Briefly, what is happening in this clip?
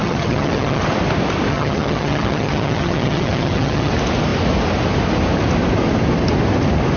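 Ocean surf washing steadily onto the beach.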